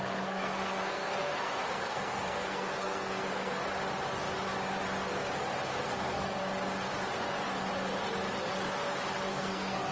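Caramel popcorn production machinery running: a steady machine hum over an even rushing noise, with no change in level.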